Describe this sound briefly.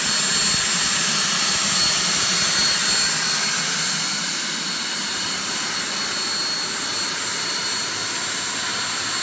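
Aérospatiale Lama helicopter's Turbomeca Artouste turboshaft engine running during start-up, with a steady high-pitched turbine whine.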